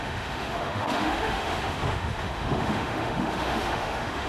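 Pool water splashing and sloshing as Asian elephants wrestle and roll in it, with a sharper splash about a second in and another near the end.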